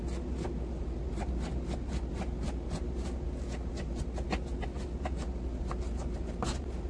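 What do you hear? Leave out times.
Kitchen knife chopping onion and ginger on a thick wooden cutting board.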